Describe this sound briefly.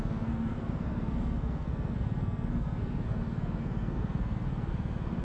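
City road traffic: cars and other motor vehicles passing in a steady wash of traffic noise.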